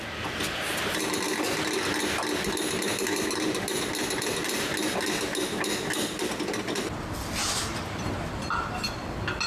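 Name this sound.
spare tire winch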